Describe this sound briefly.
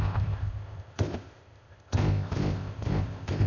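Daylight aerial fireworks bursting overhead: a rapid, irregular series of about nine loud bangs, each trailing off in a rough crackle before the next.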